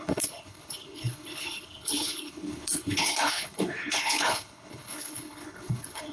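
Blouse fabric being handled and shifted on a sewing machine table: soft rustles and light clicks, busiest about halfway through, over a faint steady hum.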